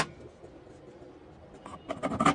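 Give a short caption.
Angle grinder cutting through a coil of steel round bar to part it into rings.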